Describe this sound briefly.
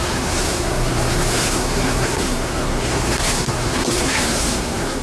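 A steady low hum with scattered soft knocks and clicks.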